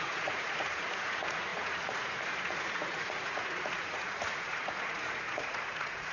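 Audience applauding, with one clapper standing out at a steady three to four claps a second. The applause eases off slightly toward the end.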